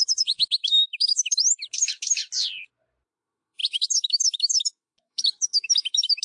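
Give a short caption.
European goldfinch singing: rapid, high twittering phrases of chirps and liquid trills, broken by short pauses between phrases.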